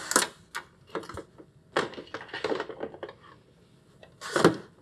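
Rustling, scraping handling noise of an electrical signal cable being pulled through the back of a mini-split indoor unit, in a few short irregular bursts.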